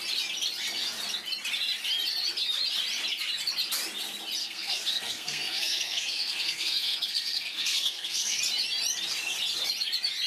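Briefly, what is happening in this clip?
White domestic canary singing, a long unbroken run of fast, high-pitched trills and warbles.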